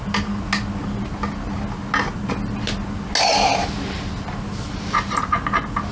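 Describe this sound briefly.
Scattered clicks, taps and light knocks of a plexiglass printer bed and its small hardware being handled and fitted onto the carriage.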